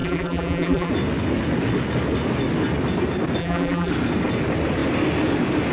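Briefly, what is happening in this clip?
Freight cars of a Southern Pacific train rolling past close by: a steady, loud rumble and clatter of steel wheels on the rails.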